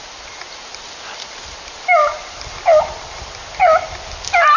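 A beagle baying in four short, evenly spaced calls, starting about one and a half seconds in. This is a hound giving voice on a rabbit's scent trail.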